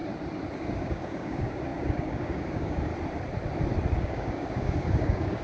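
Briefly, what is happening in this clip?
Pacific Ocean surf rushing steadily, with wind buffeting the microphone in low gusts.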